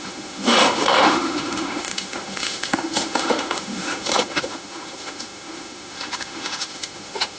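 Small plastic parts of an SVAVO V-370 soap dispenser's pump being handled and fitted together by hand: a sharp click about half a second in, then faint scattered clicks and rubbing.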